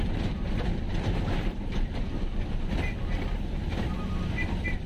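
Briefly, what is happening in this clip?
A truck's diesel engine running under way, heard from inside the cab, with road noise and small cab rattles and clicks.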